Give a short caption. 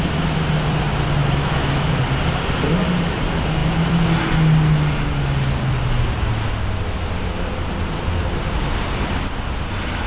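A large emergency truck's engine running as it drives off down the road, its pitch rising and falling, over road noise.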